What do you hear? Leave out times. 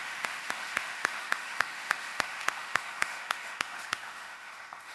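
Audience applauding.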